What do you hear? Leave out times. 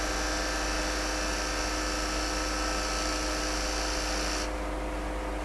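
Keys clicking on the HP 9845B's keyboard.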